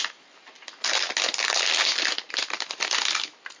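Candy packaging crinkling as it is handled, a run of crackly rustles from about a second in until shortly before the end, after a few light clicks.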